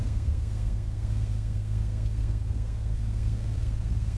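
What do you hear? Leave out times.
A moving vehicle's engine and road noise.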